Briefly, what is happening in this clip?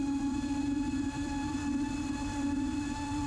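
FPV racing quadcopter's brushless motors and propellers whining steadily under climbing throttle, one held buzzing pitch that dips briefly a couple of times.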